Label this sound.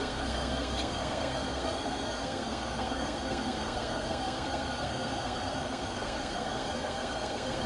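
machine noise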